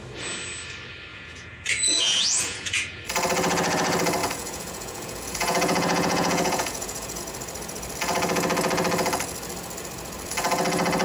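A 3 mm slitting saw in a milling machine cutting a slot in an aluminium part. A buzzing chatter comes in four spells of about a second each, roughly every two and a half seconds, as the cutter bites into the metal. A short rising whine comes about two seconds in.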